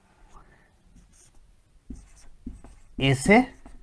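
Marker pen writing on a whiteboard in short, faint strokes.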